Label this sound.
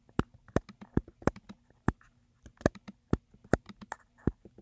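computer keyboard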